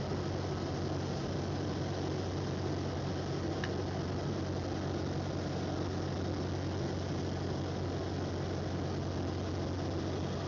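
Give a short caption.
Cessna 172's piston engine and propeller droning steadily in flight, heard inside the cabin. The drone holds an even low pitch and level throughout, with no change in power.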